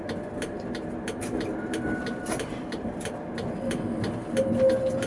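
Tatra K2P tram running slowly through curving track junctions, heard from the driver's cab: a steady rumble with a run of sharp clicks, about three a second. A short squeal rises out of it about four and a half seconds in.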